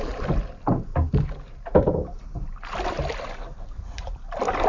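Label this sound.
water splashing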